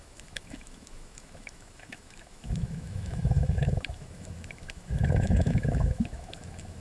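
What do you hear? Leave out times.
A snorkeler breathing through the snorkel, heard muffled through an underwater camera.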